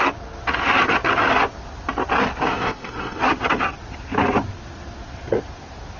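A series of uneven scraping and rubbing strokes, the longest about a second in, the later ones shorter and fainter, with a single short click near the end.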